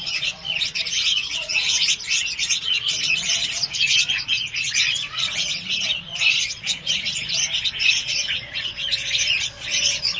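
Young red-whiskered bulbuls chirping nonstop in a cage, a dense chatter of many short high calls overlapping: the begging calls of chicks gaping for food.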